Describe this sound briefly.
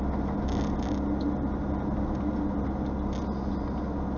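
Engine and road noise of a moving vehicle heard from inside its cab, a steady drone with a few short knocks and rattles.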